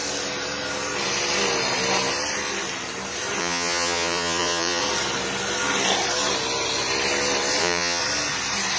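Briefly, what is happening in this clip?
Petrol string trimmer (brush cutter) engine running at speed, its pitch wavering slightly as it is worked.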